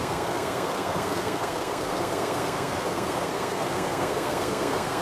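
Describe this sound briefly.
Rushing stream: a steady, even rush of running water that does not change, with no separate splashes or other events.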